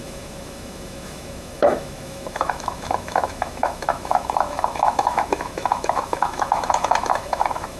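A single sharp knock about one and a half seconds in, then a stirrer scraping and clicking rapidly against the inside of a small cup as salt is worked into dish soap to make slime, stopping about seven and a half seconds in.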